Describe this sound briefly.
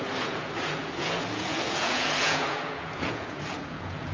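Monster truck engines revving up and down in an indoor arena as two trucks race over the jumps, with loud full-throttle rushes several times.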